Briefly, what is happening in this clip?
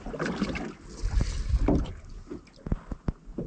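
Small fishing boat drifting at sea: wind gusting on the microphone in irregular low surges and water moving against the hull, with scattered light knocks.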